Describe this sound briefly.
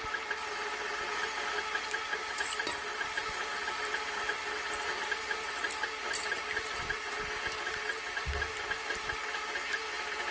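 KitchenAid stand mixer running steadily at speed, its motor and gears whining with a light rattle as the wire whisk beats egg whites into foam.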